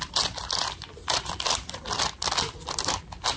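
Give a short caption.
A plastic 5x5x5 Rubik's cube being turned by hand.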